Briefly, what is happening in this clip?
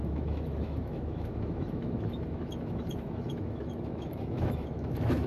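Isuzu FVZ280 truck driving, its engine and road noise a steady low rumble heard from inside the cab.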